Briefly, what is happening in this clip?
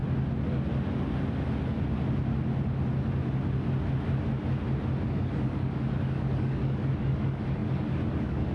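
Steady low drone of the ferry Schleswig-Holstein's engines and machinery, a hum on a few fixed low pitches that does not change.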